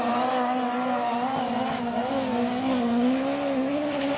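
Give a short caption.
Several autograss race cars racing on a dirt oval, their engines held at high revs with the pitch wavering slightly up and down as the drivers work the throttle.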